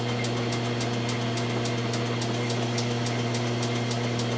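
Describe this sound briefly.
Logan metal lathe running steadily with a rifle barrel spinning in its chuck.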